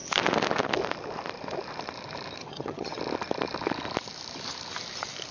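Dog pawing and gnawing at a green coconut on grass: a dense burst of scraping and crackling from the fibrous husk near the start, then scattered clicks and scrapes that thin out about four seconds in.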